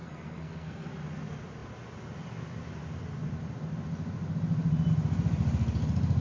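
A vehicle engine running, with a fast low pulsing that grows louder about halfway through and falls away shortly before the end, over a steady low hum.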